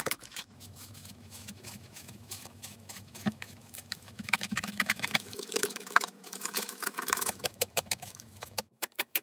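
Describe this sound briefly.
Slime being squeezed and poked, giving rapid sharp clicks and popping crackles in irregular bursts.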